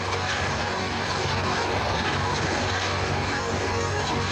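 John Deere 5050D tractor's three-cylinder diesel engine running steadily at an even speed.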